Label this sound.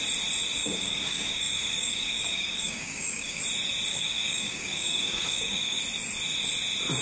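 insects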